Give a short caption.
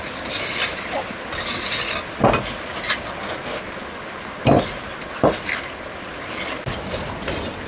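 Irregular clinks and knocks of utensils against pots and dishes, sharp and unevenly spaced, over a low steady background.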